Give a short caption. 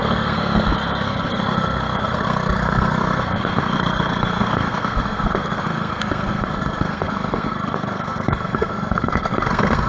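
Briggs & Stratton LO206 single-cylinder four-stroke kart engine running at racing speed, heard onboard, its pitch rising and falling as the kart speeds up and slows through the turns.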